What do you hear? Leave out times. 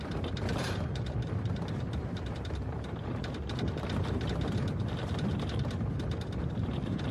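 A vehicle driving along a dirt gravel road, heard from its roof: a steady low rumble of engine and tyres, with a few sharp knocks and rattles from bumps in the road.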